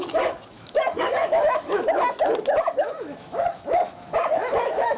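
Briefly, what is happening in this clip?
Several dogs barking and yelping at once in a continuous, overlapping chorus.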